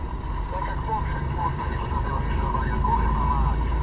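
Road vehicle driving along a paved road, heard from inside: a steady low rumble of engine and tyres.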